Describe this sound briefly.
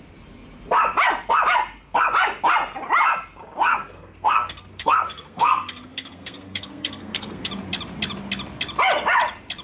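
Small dogs, a Yorkshire Terrier and a Chihuahua, barking rapidly and repeatedly at a plush toy dog, a run of sharp yappy barks with a couple of short pauses.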